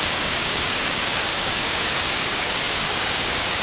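Loud, steady radio static hiss cutting off a transmission mid-sentence.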